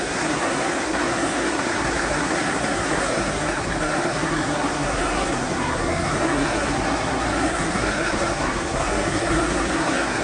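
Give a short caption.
Suzuki Grand Vitara 2.0 TD turbodiesel engine running steadily at low revs under load as the 4x4 crawls up a steep rocky dirt track, its pitch drifting slightly up and down.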